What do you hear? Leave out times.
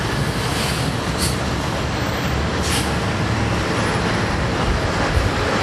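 Interior sound of a 2009 NABI 40-SFW transit bus, heard from the rear seats: its Caterpillar C13 ACERT diesel engine and ZF Ecomat automatic transmission running steadily.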